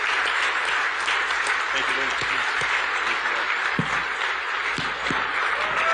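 Audience applauding steadily, a dense patter of many hands with sharp individual claps standing out.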